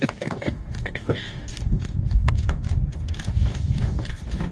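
Wind rumbling on the microphone and water sloshing around a small outrigger boat, with scattered light clicks; the rumble swells about two seconds in.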